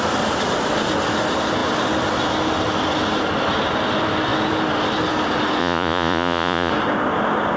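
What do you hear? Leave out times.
Steady road noise and engine hum of a vehicle driving along an elevated road.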